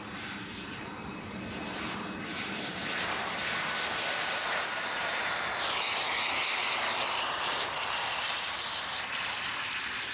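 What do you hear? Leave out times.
Hawker Hunter jets' turbojet engines making low passes: a rushing roar with a high whine that falls in pitch as each jet goes by. There are two passes.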